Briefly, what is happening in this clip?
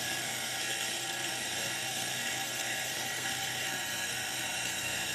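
Small wood lathe running steadily, a continuous even whine, while a spinning bocote dart barrel is sanded by hand.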